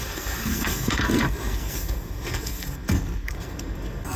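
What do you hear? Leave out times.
Bagged camping chair and table being handled and packed into a car's trunk, with several knocks and bumps over a low steady rumble.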